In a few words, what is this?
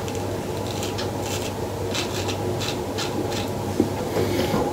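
straight razor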